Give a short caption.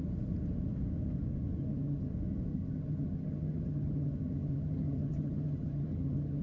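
Steady cabin noise inside a Boeing 767-300 airliner: a low rumble of engines and airflow with faint thin whining tones above it.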